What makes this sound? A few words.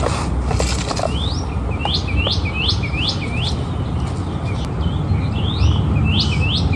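bird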